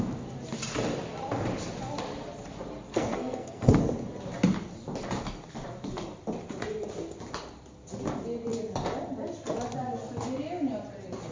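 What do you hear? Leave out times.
Indistinct talk of several people with footsteps and knocks on a hard floor as a group walks through a building.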